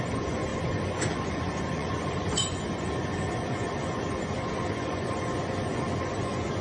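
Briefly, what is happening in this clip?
Hydraulic briquetting press for stainless steel chips running: a steady hum and drone from its hydraulic pump unit, with occasional sharp metallic clicks and clinks.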